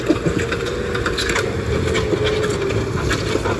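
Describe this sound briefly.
Wheel loader's diesel engine running under load with a steady whine over its rumble, its bucket scraping and pushing loose gravel and earth, with stones crunching and clicking.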